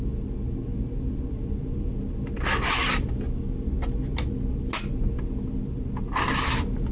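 Hard plastic parts of a 3D-printed maze being handled: two brief scraping rubs and a few light clicks as a flat lid is fitted on top, the sharpest click about four and a half seconds in.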